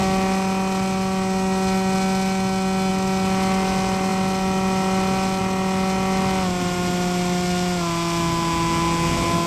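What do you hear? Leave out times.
Electric pusher motor and propeller of a Bixler 2 RC foam plane buzzing steadily in flight, with air rushing past.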